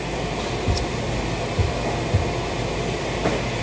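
Steady room hum and background noise with no speech, broken by a few soft low thumps about a second, a second and three quarters, and two and a half seconds in.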